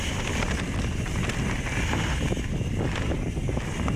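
Wind buffeting the microphone over a steady rumble of mountain bike tyres rolling fast on a dirt forest trail, with scattered small clicks and rattles from the bike.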